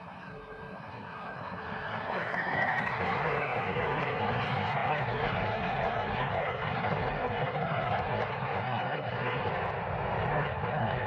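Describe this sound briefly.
Embraer airliner's turbofan jet engines spooling up to takeoff power.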